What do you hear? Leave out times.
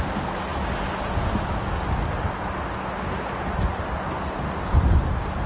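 Wind buffeting the microphone in gusty low rumbles throughout.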